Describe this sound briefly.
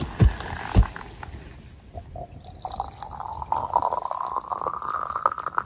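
Liquid poured from a camping kettle into a glass jar. The pour's pitch rises steadily as the jar fills.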